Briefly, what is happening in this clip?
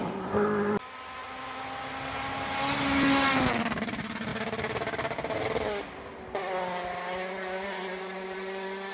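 Rally car engines revving and running hard in a string of spliced clips.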